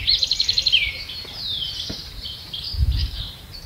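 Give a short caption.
Many small birds chirping and calling outdoors, with gusts of wind rumbling on the microphone.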